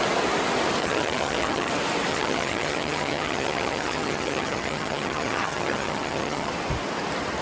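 Fast-flowing river rushing over a stony bed, a steady rush of water. Two brief low bumps come late on.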